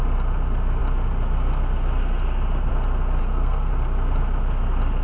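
A car's engine idling while it stands still, heard from inside the cabin as a steady low hum.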